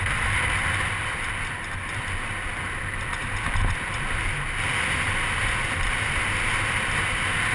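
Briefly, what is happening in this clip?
Wind rushing over the microphone of a bicycle-mounted camera, with tyre rumble from riding on cracked asphalt.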